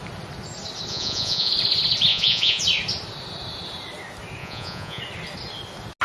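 A songbird singing a rapid trill of high notes with a few falling sweeps, over a steady outdoor background. Near the end, after a sudden break, a loud drawn-out bleating animal call begins.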